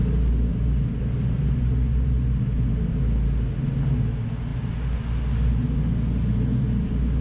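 Straight-piped Ford GT's supercharged 5.4-litre V8 running at low revs as the car drives, a steady low exhaust note with no sharp revs.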